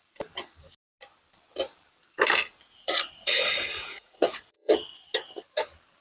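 Short, sharp clicks and taps of tools and screws on the J3 Pro's aluminium case as the back-plate screws come out, with a brief whir of a DeWalt cordless screwdriver backing out a corner screw about three seconds in.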